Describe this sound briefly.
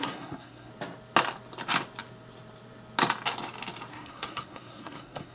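Irregular clicks, knocks and rustles of small objects being handled.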